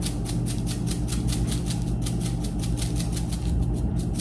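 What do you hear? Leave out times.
Glass jar of everything-bagel seasoning being shaken over toast.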